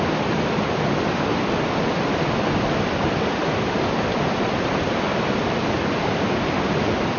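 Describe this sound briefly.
Mountain river rushing over rocks in small rapids, a steady loud wash of water.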